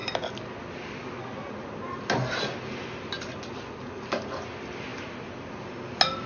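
Serving utensil clinking against a metal pan and a glass bowl as pieces of cooked mutton curry are lifted into the bowl: about four separate clatters, the last one with a short ring.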